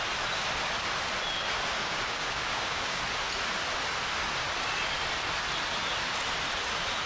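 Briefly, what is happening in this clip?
Steady outdoor rushing noise.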